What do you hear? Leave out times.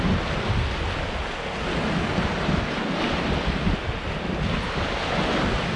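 Wind buffeting the microphone outdoors.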